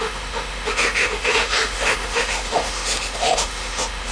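A dog panting in quick, breathy bursts as it plays.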